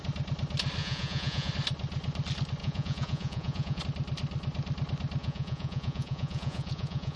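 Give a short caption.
Kawasaki Brute Force ATV engine idling with a steady, even pulse.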